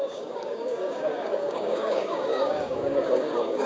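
Many voices talking and calling at once in the background of a football ground, a general chatter that grows slightly louder.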